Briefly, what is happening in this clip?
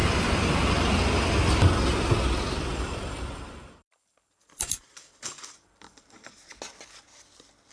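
Street ambience.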